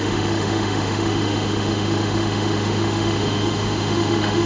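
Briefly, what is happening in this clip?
Motorcycle engine running at a steady cruising speed, heard on board the moving bike. It is a constant low drone with a thin steady whine above it, over wind and road noise.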